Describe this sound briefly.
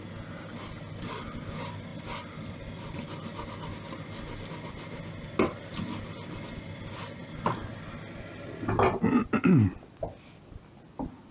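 Kitchen crockery and utensils being handled.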